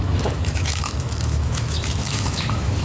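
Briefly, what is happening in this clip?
Biting into a flaky, sugar-coated pastry: a scatter of small crisp crunches and crackles, over a steady low hum.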